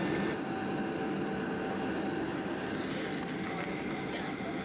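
Cabin noise inside a Boeing 737-800 taxiing: its CFM56-7B turbofans running at low thrust with a steady whine, over a rumble from the aircraft rolling along the taxiway.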